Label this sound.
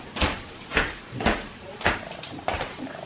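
knocks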